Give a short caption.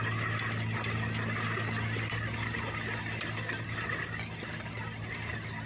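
Weight sled loaded with about 460 lb of plates scraping and rattling over asphalt as it is pushed uphill, with occasional sharp clanks. It grows fainter as it moves away, over a steady low hum.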